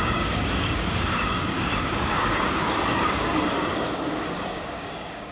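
Freight train of container flat wagons rolling past at speed: a steady rolling rush of wheels on rails with a high ringing note, fading over the last couple of seconds as the end of the train goes by.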